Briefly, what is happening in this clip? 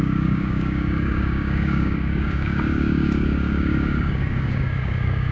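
Trail motorcycle engine under load on a hill climb.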